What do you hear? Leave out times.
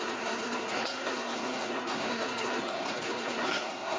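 Bench drill press motor running steadily with a constant hum, a few light clicks late on.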